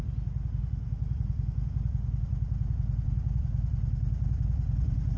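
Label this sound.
motorcycle engine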